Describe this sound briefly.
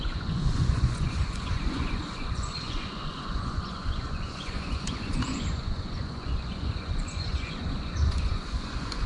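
Birds chirping here and there over a steady high-pitched drone, with a faint low rumble underneath.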